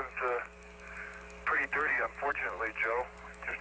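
An Apollo astronaut's voice over the lunar-surface radio link, thin and band-limited, reporting that the gnomon is dirty, in three short bursts. A steady hum runs underneath, with a faint rapid ticking.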